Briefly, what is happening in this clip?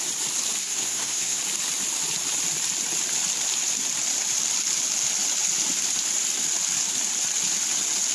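Steady rushing and splashing of a partly frozen waterfall, the water still falling through and behind its ice curtains into the pool below.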